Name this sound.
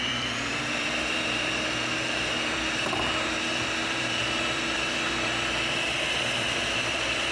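milk frother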